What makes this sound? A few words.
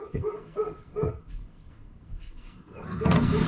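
faucet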